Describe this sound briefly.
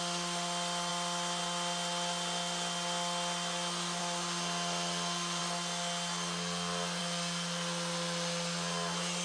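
Makita cordless random orbital (DA) sander running steadily with a 1200-grit wet-and-dry pad, wet-sanding a stainless steel lock pick on a granite slab. Its hum holds steady, with small shifts in tone as the load on the pad changes.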